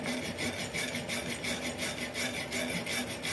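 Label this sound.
wire brush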